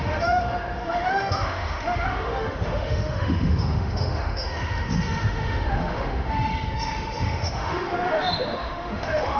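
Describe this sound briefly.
Basketball bouncing on a hardwood gym floor during play, with players' and spectators' voices carrying through a large gym hall.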